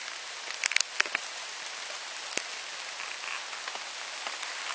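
Heavy downpour of rain falling on forest leaves: a steady hiss, with a few sharp taps about a second in and again near the end.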